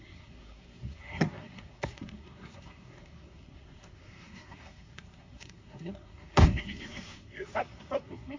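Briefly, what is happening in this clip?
Car door sounds: a few sharp clicks and knocks from door handles and latches.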